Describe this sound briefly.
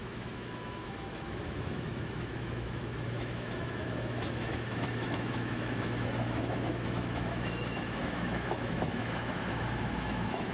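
A train moving along the track, its wheels clattering over the rails.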